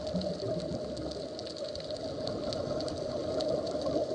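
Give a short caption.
Underwater ambience: a steady, muffled rush of water with many faint scattered clicks and crackles.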